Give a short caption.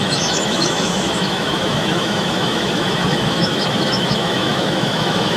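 Jet engines of a Boeing 747-400 freighter running at low power as it rolls slowly along the runway: a steady distant rumble and hiss with a thin, steady high whine over it.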